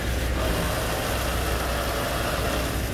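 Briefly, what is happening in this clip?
Shotcrete rig running.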